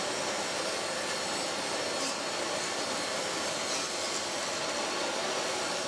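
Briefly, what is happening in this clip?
A table saw running steadily while a pine board is pushed across its blade.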